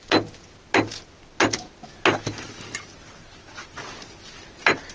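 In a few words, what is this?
pickaxe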